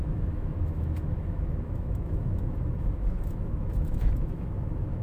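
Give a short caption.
Cabin noise inside a Toyota Noah 70-series minivan on the move.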